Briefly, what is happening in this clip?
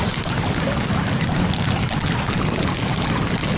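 Campfire crackling with many small irregular pops over the steady sound of flowing river water.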